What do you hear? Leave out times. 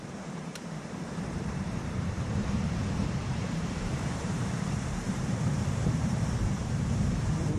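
Wind rumbling on the microphone.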